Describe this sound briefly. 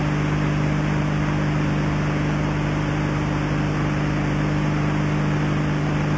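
Steady electrical mains hum with a constant hiss and nothing else: the noise floor of an old analogue video recording. It neither changes nor breaks.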